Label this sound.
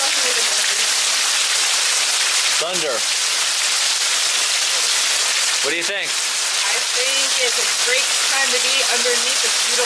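rain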